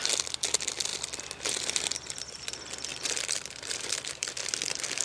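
Clear plastic bags crinkling and crackling steadily as bagged plastic model-kit runners are handled and turned over.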